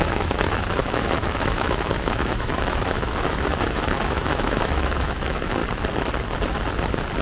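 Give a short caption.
Steady rain falling, an even hiss of drops that keeps up without a break.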